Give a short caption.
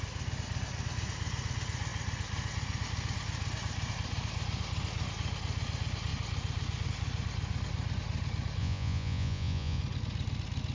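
Harley-Davidson Ultra Classic touring motorcycle's V-twin engine idling steadily with an even, pulsing low rumble.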